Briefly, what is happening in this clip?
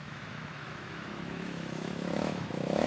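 Enduro dirt-bike engines revving hard and passing, rising and falling several times. Two high, clear whistle-like tones cut through.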